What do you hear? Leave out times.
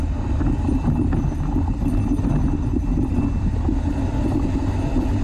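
Mountain bike riding a dry, rocky dirt trail: the knobby rear tyre rolling over dirt and stones, with steady wind rumble on the microphone.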